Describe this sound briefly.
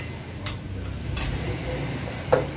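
Metal hand tools clinking and clicking against an automatic transmission case as it is being dismantled.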